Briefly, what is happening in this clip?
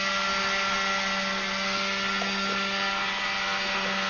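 A small motor running steadily, a constant pitched hum with a few faint ticks.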